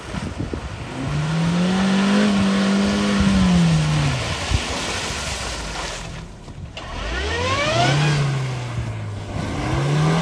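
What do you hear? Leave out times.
Suzuki Jimny's engine revving hard in bursts as it crawls through a muddy off-road course, its pitch swelling and falling several times.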